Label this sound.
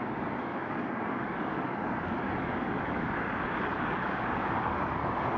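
jet airliner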